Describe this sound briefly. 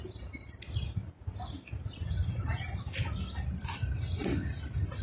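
Outdoor city street ambience: a steady low rumble with scattered sharp clicks and short high chirps.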